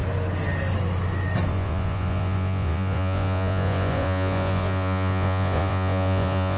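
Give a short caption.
Komatsu D61PX-24 crawler dozer's diesel engine running steadily under load, with its steel tracks and hydraulics making wavering whining tones as it moves and turns.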